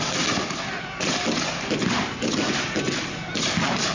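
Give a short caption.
Sustained small-arms fire.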